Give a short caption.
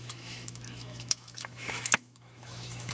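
Light, irregular clicks and small clatters as birthday-cake candles are handled, over a steady low hum.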